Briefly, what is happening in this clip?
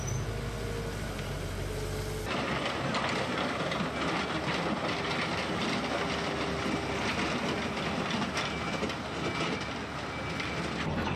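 Backhoe loader's diesel engine running and revving as it pushes and spreads gravel, with the engine note rising and falling.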